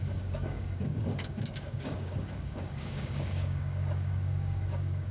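A steady low engine hum. A few sharp metal clinks of a wrench and screwdriver on the rocker arms come about one to one and a half seconds in, during valve lash adjustment.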